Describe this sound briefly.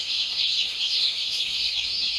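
A crowded brood of newly hatched chicks and ducklings peeping nonstop: a dense chorus of short, high, falling peeps.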